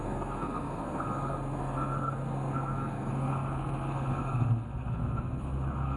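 2005 Autocar WXR garbage truck's diesel engine idling steadily, with a backup-style alarm beeping about every three-quarters of a second. About four and a half seconds in, the engine note briefly surges.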